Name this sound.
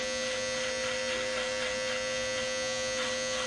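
hair clippers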